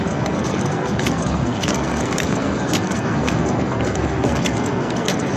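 Steady outdoor background noise with many light, irregular clicks and small jingles scattered through it.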